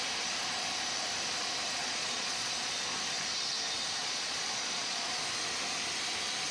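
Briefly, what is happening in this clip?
Sawmill band saw running and cutting lengthwise through a large teak log: a loud, steady hiss of the blade in the wood over the running machine.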